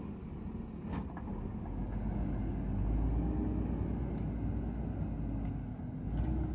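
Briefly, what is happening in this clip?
JCB 3DX backhoe loader's diesel engine working under load, revving up and easing off again several times as the front bucket pushes soil.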